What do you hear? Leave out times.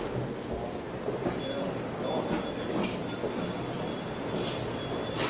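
ITK passenger elevator car travelling, a steady low rumble of the running car.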